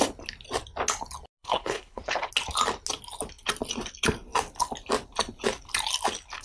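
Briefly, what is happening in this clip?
Close-miked chewing of spicy pollack roe soup: a dense, irregular run of wet smacking, clicking mouth sounds as pollack roe and soft milt are chewed.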